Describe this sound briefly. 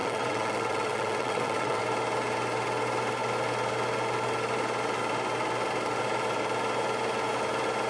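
8mm film projector running steadily, its motor and film-advance mechanism making a constant mechanical hum that does not change with the picture.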